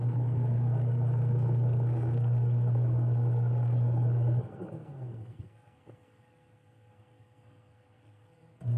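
Sharp twin-tub washing machine's wash motor humming as it drives the pulsator, cutting off about four and a half seconds in and winding down with a falling pitch, then starting up again near the end: the wash cycle's run, pause and reverse. The motor turns weakly, a fault the repairer puts down to its capacitor.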